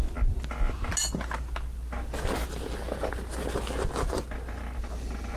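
A backpack being handled and rummaged through: scattered small clicks, knocks and clinks of buckles and gear, with a brief sharp metallic chink about a second in.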